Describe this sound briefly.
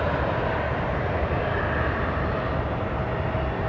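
The single turboprop engine and propeller of a Cessna 208B Caravan droning steadily as the plane climbs away.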